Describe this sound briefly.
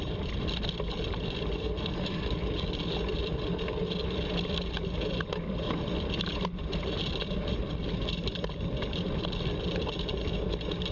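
Steady rush of wind and tyre rumble on a bike-mounted camera's microphone as a mountain bike rolls along a dirt and gravel trail.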